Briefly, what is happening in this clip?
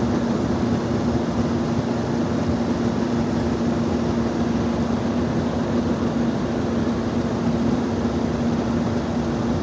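Cabin noise of a small propeller airplane in cruise: a steady engine and propeller drone with two constant low hums over an even rush of airflow, unchanging throughout.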